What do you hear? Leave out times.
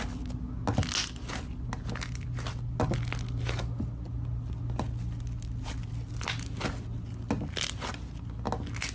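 Thick white slime being pressed and poked by fingers, giving irregular sharp crackles and pops, over a steady low hum.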